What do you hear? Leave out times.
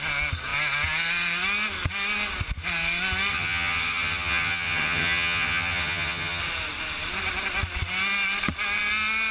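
Honda CR80 80cc two-stroke single-cylinder shifter kart engine at speed, its pitch climbing and falling again and again as the kart accelerates and slows through corners, with a few brief drops in sound.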